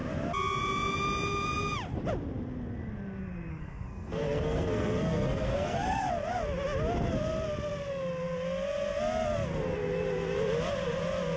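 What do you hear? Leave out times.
FPV quadcopter's brushless motors whining, the pitch constantly rising and falling with the throttle.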